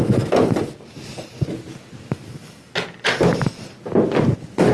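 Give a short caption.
Plastic retaining clips of an LG 65UN6950ZUA TV's back cover popping loose as a plastic spudger is worked along the edge, with scraping of the pry tool and knocks of the plastic panel.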